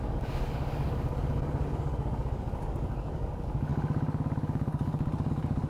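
Motorcycle engine running under way as the bike is ridden. About three and a half seconds in, the engine note grows louder with an even, rapid pulsing beat.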